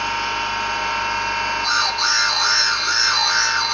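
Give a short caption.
A Warren & Brown valve refacer's motors whine steadily.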